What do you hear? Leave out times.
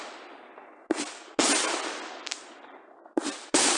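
Aerial fireworks bursting overhead.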